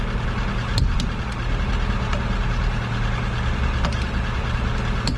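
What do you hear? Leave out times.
Ford Fiesta Mk6 engine running steadily, with a few faint clicks.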